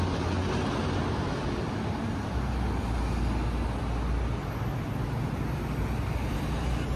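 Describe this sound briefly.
Street traffic.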